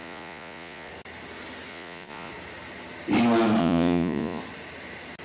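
Steady hiss and hum of a sermon recording's background, broken by a few tiny dropouts; about three and a half seconds in, a loud shouted voice for about a second.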